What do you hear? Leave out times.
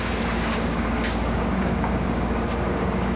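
Fishing boat's engine running steadily under way, with a low hum under the rush of water and wind, and a few brief knocks.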